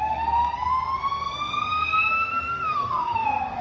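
Emergency vehicle siren sounding a slow wail: one long rise in pitch over nearly three seconds, then a quicker fall.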